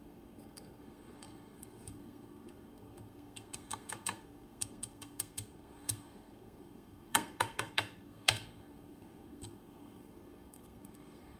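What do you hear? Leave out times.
Small metallic clicks and taps of steel tweezers working pins out of a lock cylinder and setting the small brass pins down on a wooden tray. They come irregularly, some in quick clusters.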